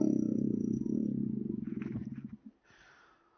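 A man's powerful, deep, gravelly growl in a demonic-voice character, recorded through a computer microphone. It is held long and fades out about two and a half seconds in.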